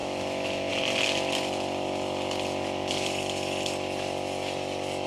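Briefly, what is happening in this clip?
Petrol string-head brush cutter running at a steady engine speed.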